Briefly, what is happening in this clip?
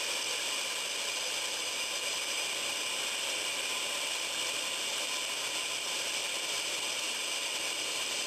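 Open-bowl oil centrifuge with a feed-cone bowl running steadily at speed while oil is fed into its cone: an even, unchanging mechanical running noise.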